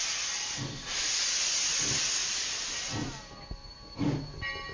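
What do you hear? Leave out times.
Steam locomotive hissing loudly in three long blasts of steam from its cylinder cocks.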